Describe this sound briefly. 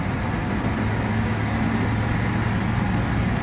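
Coach engine and road noise heard from inside the cab while the bus runs at highway speed. The engine's low hum shifts in pitch as it pulls and eases.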